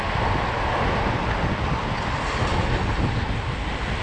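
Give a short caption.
City road traffic heard from a bicycle riding among it: a steady mix of car and bus engines and tyre noise with a low rumble.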